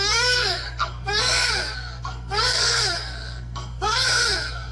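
Newborn baby crying just after birth: four wails of about a second each, every one rising then falling in pitch, coming one after another with short breaths between. A steady low hum runs underneath.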